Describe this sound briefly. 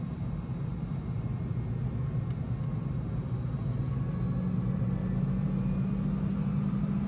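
Cabin noise of a Boeing 717-200 on the ground, its rear-mounted Rolls-Royce BR715 jet engines running with a steady low hum.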